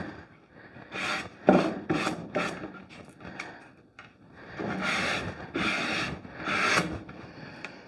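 Excess wallpaper being torn away along the sanded edges of a wooden drawer front, with hand rubbing against the paper and wood. The sound comes as separate strokes: about four short ones in the first three seconds, then a few longer ones a little past the middle.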